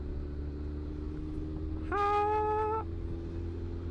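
A 2004 Suzuki GSX-R600's inline-four engine running steadily under way, with wind rush. About two seconds in, a loud single-tone horn sounds for about a second, then stops.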